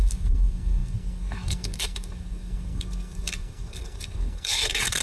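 Clicks, knocks and rustling of a package being strapped onto a motorcycle's rear rack, with straps and buckles handled and a louder burst of rustling about five seconds in.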